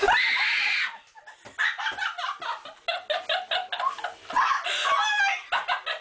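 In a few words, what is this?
scream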